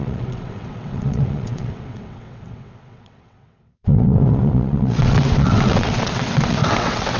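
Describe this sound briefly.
Thunder.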